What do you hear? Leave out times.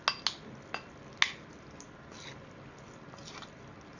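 Wooden spoon stirring and scooping salmon roe in its soy marinade in a porcelain bowl.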